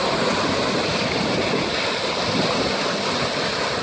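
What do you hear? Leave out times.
Small sea waves washing and breaking over a rocky shore, with wind on the microphone.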